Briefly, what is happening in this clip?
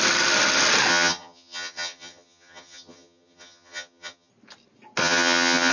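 Industrial sewing machine stitching at speed for free-motion satin-stitch embroidery, stopping and starting several times.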